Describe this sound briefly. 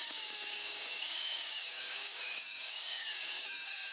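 Angle grinder with a thin cutting disc slicing through an aluminium sheet: a continuous high-pitched whine mixed with the hiss of the cut. The pitch dips and recovers again and again as the disc bites into the metal and eases off.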